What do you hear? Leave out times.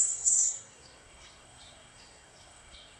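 Woodland birdsong.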